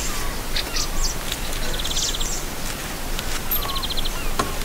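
Small birds calling: scattered short high chirps, with two brief rapid trills, one about two seconds in and one about four seconds in, over faint steady background noise.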